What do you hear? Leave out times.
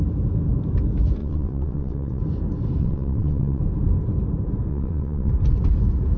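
Steady low road and engine rumble heard from inside a moving car's cabin.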